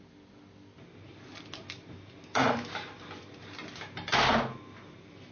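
Metal tart pan clanking down onto a stainless-steel rod trivet: a few light clinks, then two loud metallic clanks about two seconds apart, each ringing briefly.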